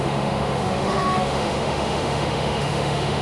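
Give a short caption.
AN8800-series diesel railcar engines running with a steady pitched drone, heard from inside a railcar as the other railcar pulls out and passes close alongside.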